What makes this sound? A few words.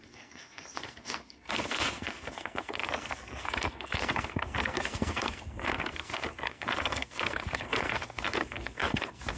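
footsteps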